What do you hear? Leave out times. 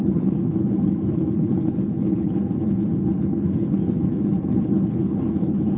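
Steady engine and airflow noise inside the cabin of a Boeing 767-400ER, its turbofans at takeoff thrust as the airliner lifts off and climbs out. Loud and unbroken, a deep rumble with a faint steady hum above it.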